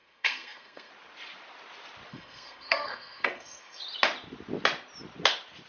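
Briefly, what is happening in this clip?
Firewood being split by hand: a series of sharp, unevenly spaced blows of a sledgehammer or splitting maul on logs.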